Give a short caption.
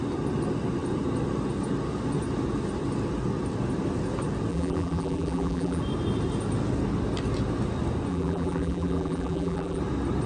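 A steady, low rumbling noise that holds level throughout.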